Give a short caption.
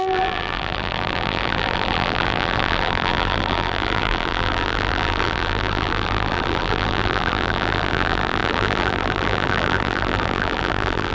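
Vintage East German fire engines passing in procession.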